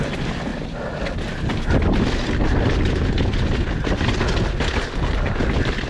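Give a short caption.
Wind rushing over the microphone while a mountain bike rides down a dirt trail at speed, with the bike rattling and knocking over bumps.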